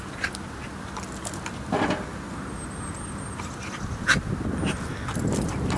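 Short animal calls, repeated at irregular intervals over a steady low background hum, the loudest about two seconds in.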